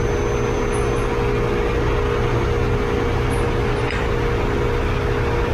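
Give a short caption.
Steady machine hum with an even hiss, like a fan or motor running.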